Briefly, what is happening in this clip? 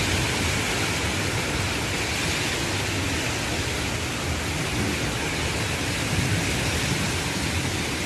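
Heavy rain pouring steadily, streaming off the edge of a corrugated porch roof.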